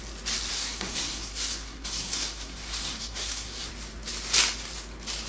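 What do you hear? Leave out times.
Plastic packaging rustling and crinkling in short bursts as a pair of sunglasses is unwrapped.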